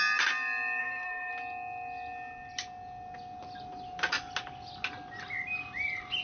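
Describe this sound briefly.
Makita DHS680Z cordless brushless circular saw finishing a cut through wood.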